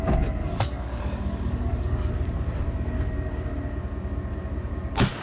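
Steady low rumble of an idling vehicle engine, then a single loud shotgun shot about five seconds in.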